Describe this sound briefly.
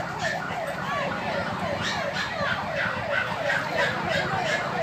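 Several emergency vehicle sirens sounding at once, yelping in fast rising and falling sweeps that overlap, over a steady low hum. These are the sirens of vehicles responding to a fire.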